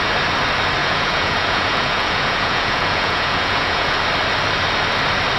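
Steady rushing background noise on the flight deck of an Airbus A319 in descent, an even hiss that holds at one level throughout.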